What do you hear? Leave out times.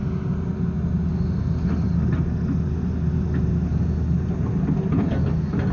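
Tata Hitachi excavator's diesel engine running steadily under load while its bucket digs and shoves rock and soil.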